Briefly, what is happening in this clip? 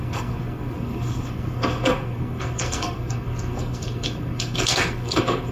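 Scattered clicks and knocks of metal parts being handled as a dog grooming table's arm bar and clamp knobs are repositioned.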